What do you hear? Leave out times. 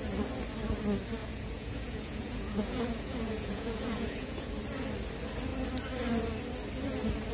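Korean native honeybees (Asian honeybees) buzzing around their hive entrance as they come and go: a continuous, wavering hum. A steady high-pitched tone runs behind it.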